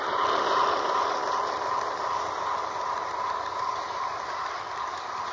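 HO scale model train, a Broadway Limited Paragon 4 PRR E6 4-4-2 pulling passenger cars, running on track: a steady whir of wheels and drive with a faint steady tone in it.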